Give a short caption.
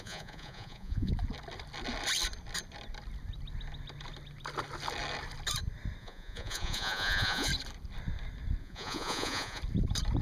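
A hooked redfish splashing and thrashing at the water's surface in irregular bursts, close beside a kayak, as it is fought on rod and reel.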